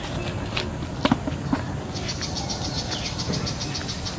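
A few soft knocks, then from about two seconds in an insect's rapid, even, high-pitched chirping, about nine chirps a second, that stops shortly before the end.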